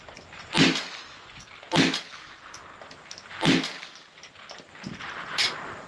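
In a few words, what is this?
rifle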